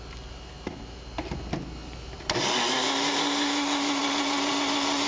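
A few light knocks as the personal blender's cup is set on its base. About two and a half seconds in, the motor starts abruptly, spins up quickly and then runs at a steady pitch with a loud whir, blending hot coffee with butter and oil into a froth.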